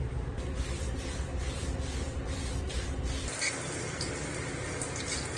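Water running from a tap into a sink, splashing unevenly at first and becoming a fuller, steady flow about three and a half seconds in.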